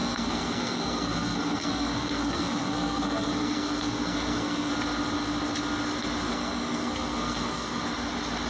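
Steady low hum and hiss with a few faint short ticks.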